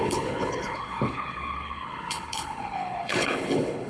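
A siren wailing in one slow rise and fall of pitch. A few light clicks, then a loud sharp knock a little over three seconds in.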